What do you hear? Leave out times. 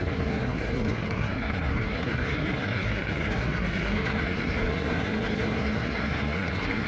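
Race car engine running hard, heard from inside the cockpit, loud and continuous.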